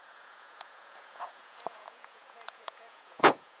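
Rain falling steadily on foliage and the paved trail, with scattered sharp ticks of drops, and a single loud thump about three and a half seconds in.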